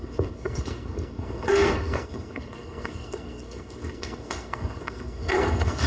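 A person chewing a bite of air-fried, crispy pizza crust: faint clicking, crunching mouth sounds, with a louder mouth noise about one and a half seconds in and another near the end.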